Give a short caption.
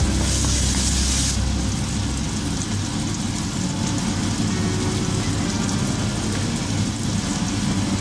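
Onion-tomato masala sizzling in hot oil in a wok and being stirred with a wooden spatula, with small scrapes and taps on the pan.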